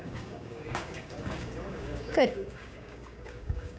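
Dogs moving about on a hardwood floor, with faint scuffs and taps throughout. A woman's voice says "good" once, about halfway through, and this is the loudest sound.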